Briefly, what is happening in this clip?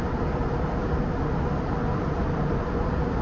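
Steady cabin noise inside an Airbus A320-214, a loud rumble and rush of air.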